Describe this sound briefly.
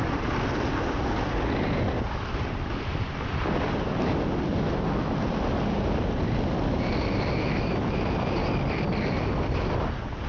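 Wind rushing over the microphone during a downhill run on snow, with a steady hiss of sliding underneath.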